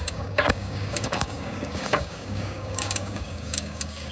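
Irregular sharp clicks and light knocks of hands working among rubber hoses and spark plug wires in an engine bay.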